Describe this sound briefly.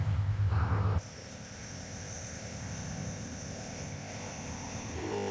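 Off-road vehicle engine revving up and down repeatedly under load.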